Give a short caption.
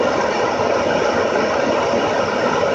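A handheld gas torch burning with a steady, even hiss as its flame heats a dab nail.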